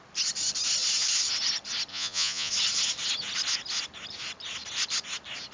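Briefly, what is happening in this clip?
Swallow nestlings in a mud nest giving a rapid, high-pitched chatter of short, scratchy calls.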